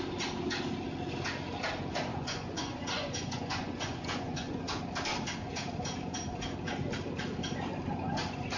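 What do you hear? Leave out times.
An electric pipe threading machine is running, with a steady motor hum under a rapid, even clicking.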